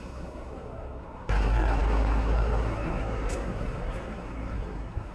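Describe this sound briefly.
Road traffic at a city street crossing.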